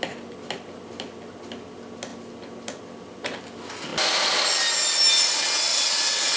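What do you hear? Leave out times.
A few light knocks of wood being handled.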